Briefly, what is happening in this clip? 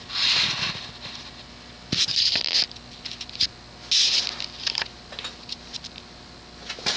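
Ceiling fan on its low speed with a faint steady hum, under irregular bursts of rustling and clicking.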